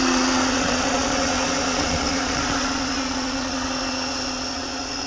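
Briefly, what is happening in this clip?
Align T-Rex 600 flybarless RC helicopter spooling up.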